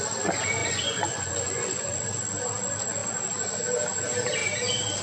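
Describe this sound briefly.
Insects droning in one steady high note over a forest hiss.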